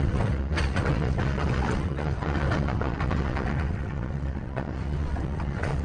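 New York subway train running on elevated track: a steady rumble of wheels on rail, with sharp clicks at uneven intervals as the wheels cross rail joints and switches.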